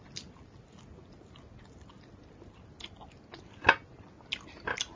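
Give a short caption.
A person chewing a bun topped with spicy pork floss, with scattered sharp mouth clicks and smacks.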